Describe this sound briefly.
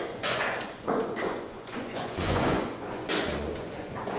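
Wooden chess pieces clacking down on the board and chess clock buttons being pressed in quick alternation during a blitz game, as short sharp clicks throughout, over indistinct background voices.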